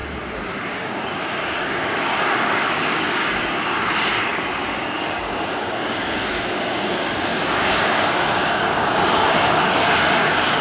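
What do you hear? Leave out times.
A Boeing 737-800's twin CFM56 jet engines run at low taxi power as the airliner rolls along the runway.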